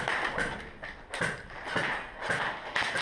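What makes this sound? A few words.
knocks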